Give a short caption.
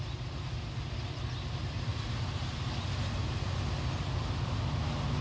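V/Line G class diesel-electric locomotives hauling a freight train, their engines droning steadily and growing louder as the train approaches, with wheel-and-rail noise on top.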